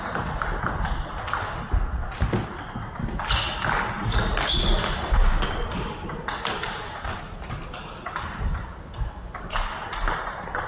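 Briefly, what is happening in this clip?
Table tennis rally: sharp, repeated clicks of the plastic ball striking rackets and the table.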